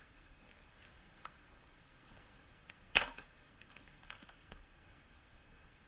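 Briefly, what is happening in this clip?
Scattered sharp plastic clicks and taps from handling tube-feeding syringes, a feeding-tube valve and plastic measuring jugs.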